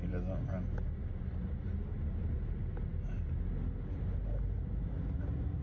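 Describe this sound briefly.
Steady low rumble of a car and road traffic heard from inside a car, with faint muffled voices now and then.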